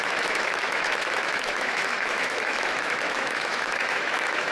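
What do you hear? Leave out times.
Audience applauding.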